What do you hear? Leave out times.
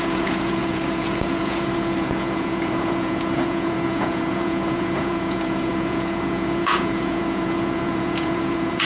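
A house cat meowing.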